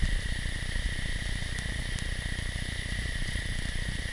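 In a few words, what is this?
river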